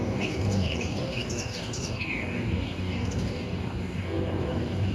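Songbirds chirping in quick repeated calls over the low steady hum of a diesel locomotive. A train horn comes back in faintly about four seconds in.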